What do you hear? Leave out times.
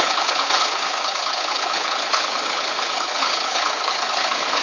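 IVECO 440 hp dump truck's diesel engine running steadily while the raised tipper body is lowered on its hydraulic ram.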